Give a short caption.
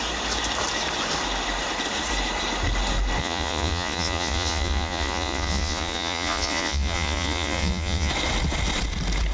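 A 1400-watt electric steamer heating its water.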